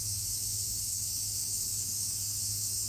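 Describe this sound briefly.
Steady, high-pitched insect chorus: a continuous buzzing hiss of crickets or cicadas in the waterside grass and trees.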